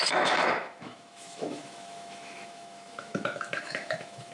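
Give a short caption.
A beer bottle's crown cap being prised off with a bottle opener.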